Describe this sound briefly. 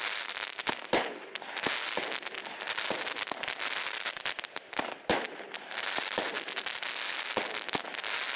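A 16-shot firework cake firing golden crackling-tail shells that burst into dragon eggs.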